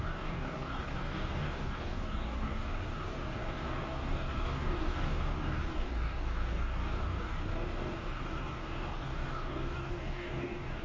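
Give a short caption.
Mercedes-Benz O405 N city bus engine idling steadily with a low rumble while the bus stands still.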